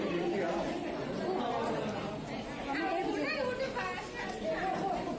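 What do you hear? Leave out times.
Indistinct chatter of several people talking at once, echoing in a large stone hall.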